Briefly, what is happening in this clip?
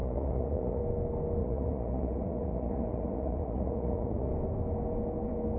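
Claas Lexion 600 TT combine harvester running steadily while combining oilseed rape, heard from inside the cab: a constant low drone with a steady whine over it.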